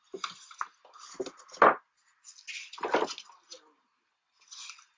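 Gloved hands handling a black transducer cable and plastic mounting parts: irregular rustling and scraping, with two louder scrapes about two and three seconds in.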